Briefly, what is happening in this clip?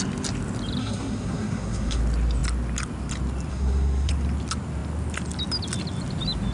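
Close-up chewing and crunching of food, with irregular sharp crunches scattered throughout, over a steady low rumble.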